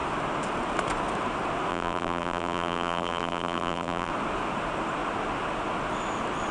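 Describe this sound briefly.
Steady rushing background noise. Over it, faint calls of small birds.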